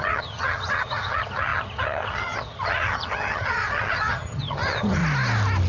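Meerkats giving short chirping calls over and over, a few each second. About four and a half seconds in, a low falling tone sets in and settles into a steady low hum.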